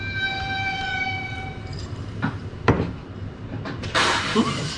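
A horn sounding one steady held note for about two seconds, followed by a sharp knock and, near the end, a short loud burst of hiss.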